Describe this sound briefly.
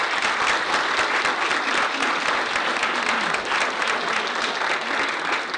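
Loud applause from a room full of people clapping, dense and steady throughout.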